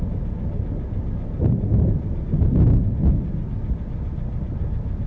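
Thunderstorm noise: wind buffeting the microphone with a heavy low rumble, swelling briefly about two and three seconds in.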